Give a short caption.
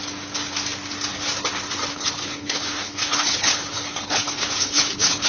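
Irregular rubbing and crackling from a hand-held phone's microphone, over the steady hum of a train carriage.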